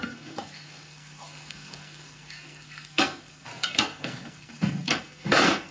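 Spatula stirring freshly added chopped okra in a hot frying pan: a sharp clink at the start, then from about halfway through a run of scraping strokes against the pan.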